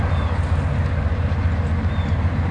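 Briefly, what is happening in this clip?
CSX GE Dash 8-40CW diesel locomotive approaching, a steady low engine rumble.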